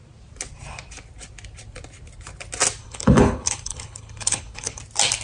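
Scissors snipping open a Pokémon card pack and the wrapper crinkling as it is handled: a run of small crackles, with louder snips and rustles about three seconds in and again near the end.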